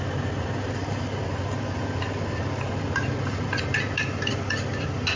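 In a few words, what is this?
spoon and bowl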